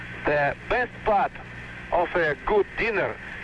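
Speech: a voice talking in an old film recording that sounds thin and radio-like, with a steady low hum under it.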